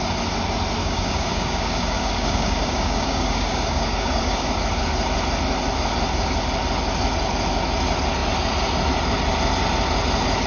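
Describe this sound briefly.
Alsthom diesel-electric locomotive's engine running with a steady low rumble.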